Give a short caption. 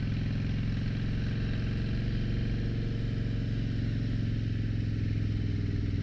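2007 Harley-Davidson Dyna Street Bob's air-cooled Twin Cam 96 V-twin running steadily under way at low road speed.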